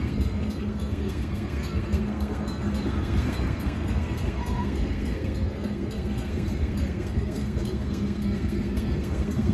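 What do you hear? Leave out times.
Tank cars of a freight ethanol train rolling steadily past on the rails, with a continuous low rumble and the rattle of wheels on track.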